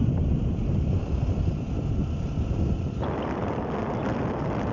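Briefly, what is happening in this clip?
Wind rushing over the microphone of a moving motorcycle, with road and engine noise underneath.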